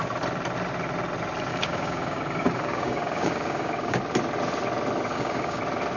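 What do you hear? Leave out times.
A series of sharp clicks from the cab's switches and key.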